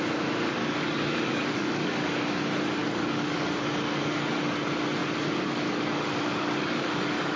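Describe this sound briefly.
Power washer running steadily: a constant machine drone, with a steady hum under an even hiss.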